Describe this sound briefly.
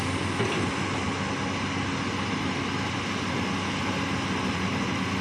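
Komatsu PC200-8 excavator's six-cylinder turbo-diesel engine running while the arm and bucket are worked.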